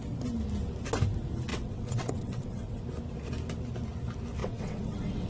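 About half a dozen small sharp clicks and taps of metal parts as a phone logic board is handled and set in a metal board holder, the loudest a little over half a second in, over a steady low hum.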